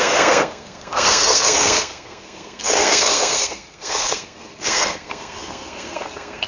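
A man slurping Chapagetti (instant black-bean-sauce noodles) in a series of loud slurps: three long ones of about a second each, then two shorter ones.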